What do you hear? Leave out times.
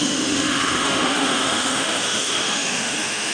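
Storch STOL aircraft's propeller engine running at taxi power.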